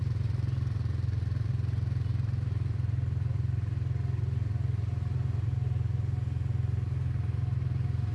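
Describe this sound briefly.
Small ride car's engine running with a steady low drone as the car travels along its track.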